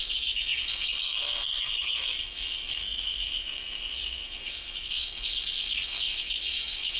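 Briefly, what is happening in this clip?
Steady chorus of small birds chirping and singing in the background.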